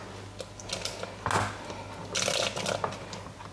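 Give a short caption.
Steamed asparagus and carrot pieces tipped from a plastic Varoma steaming tray into a Thermomix bowl, with scattered clicks and scrapes of a spatula pushing them over the tray's rim.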